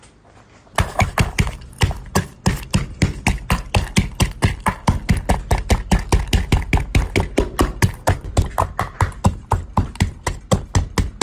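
Knife chopping on a cutting board, a steady run of sharp knocks at about four to five strokes a second, starting about half a second in.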